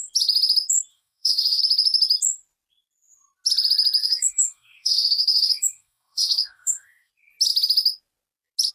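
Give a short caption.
Van Hasselt's sunbird (kolibri ninja) singing.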